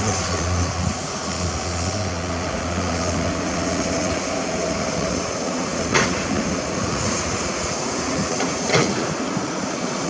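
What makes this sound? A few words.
dump truck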